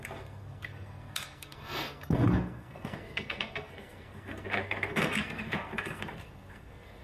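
Metal clicks, scrapes and clattering of hand tools working at the aluminium frame of a solar panel as hinges are fastened, with a sharp knock about two seconds in and a quicker run of clicks a little past halfway.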